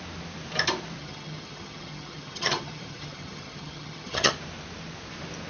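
Three faint clicks about two seconds apart: a latch hook catching stitches on the metal needles of a knitting machine, one stitch at a time, as the stitches are bound off by hand.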